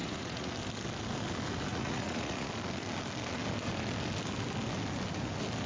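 A pack of racing go-karts' small engines running together at speed, a steady, dense buzzing drone.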